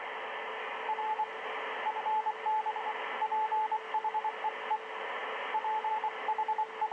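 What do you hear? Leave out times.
Morse code (CW) signal from a Kenwood R-1000 shortwave receiver tuned to 7.007 MHz in the 40-metre amateur band: a tone beeping in short and long pieces over band hiss, with a steady lower tone underneath.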